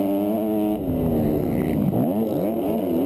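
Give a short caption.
250 cc four-stroke motocross bike engine heard close up from the bike itself, revving hard. The engine note climbs and drops again and again as the rider accelerates, shifts and backs off around the dirt track.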